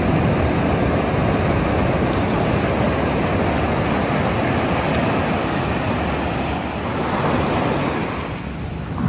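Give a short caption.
Ocean surf washing up a sandy beach.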